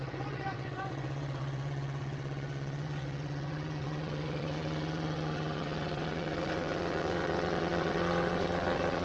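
Engine of a heavily loaded old truck running under load while its wheels work through deep mud; it swells and rises in pitch over the last couple of seconds.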